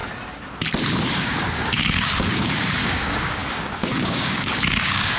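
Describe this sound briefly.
Professional fireworks display.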